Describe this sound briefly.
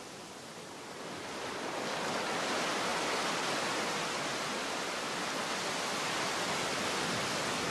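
Sea waves washing on a rocky shore.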